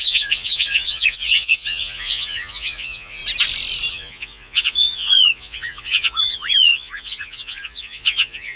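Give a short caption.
Bobolink singing: three long runs of its rapid, jumbled, high notes, with quieter stretches between them.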